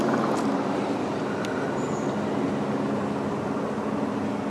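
Helicopter flying overhead: a steady, low drone of engine and rotor.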